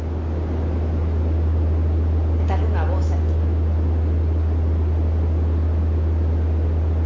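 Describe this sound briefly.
Electromagnetic-field amplifier sonifying a khipu antenna of copper thread and alpaca wool.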